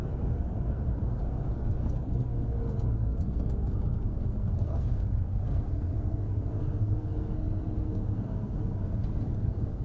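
Steady cabin noise of a car driving on an asphalt road: engine running and tyre and road rumble, heard from inside the car.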